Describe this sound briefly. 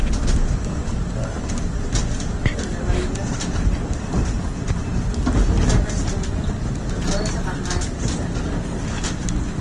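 Duquesne Incline funicular car climbing its track on the hauling cable: a steady low rumble with frequent irregular clicks and rattles from the car and rails.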